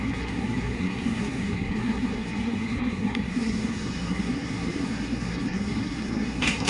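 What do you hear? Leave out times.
Steady low hum of a running kitchen appliance.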